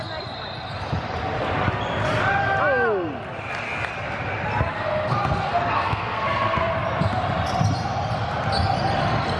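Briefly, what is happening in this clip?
Indoor basketball game: a ball bouncing on the hardwood court and sneakers squeaking in short bursts, over the chatter of players and spectators, all echoing in a large gym.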